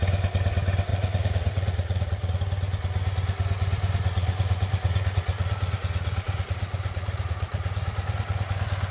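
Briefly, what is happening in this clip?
BMW R100/7's air-cooled flat-twin boxer engine running steadily through its chrome exhaust.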